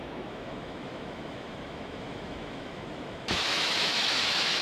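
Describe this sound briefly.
Waterfall water rushing over granite rocks as a steady hiss of falling and splashing water.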